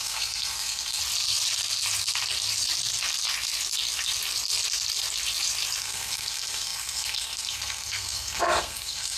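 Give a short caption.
Pomfret steaks sizzling and crackling steadily in hot oil on an iron dosa tawa. A spoon spreading chutney over the fish scrapes or knocks against the pan now and then.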